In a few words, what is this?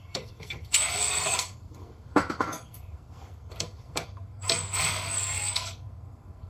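power tool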